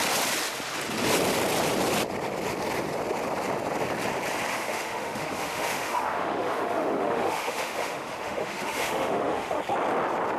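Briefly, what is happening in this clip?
Wind buffeting the microphone and water rushing and splashing along the hull of a boat moving across the open sea, as a loud, uneven hiss.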